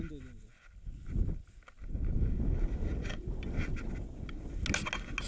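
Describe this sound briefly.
Wind rumbling and buffeting on a handheld action camera's microphone. Scattered sharp clicks and rustling come from handling of the camera and the paragliding harness buckles, with a few faint voices.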